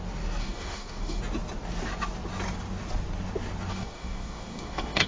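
Handling noise of a heavy battery cable being fed through the floor and of carpet being held back: light rustles and small scrapes, with one sharp click about five seconds in, over a steady low hum.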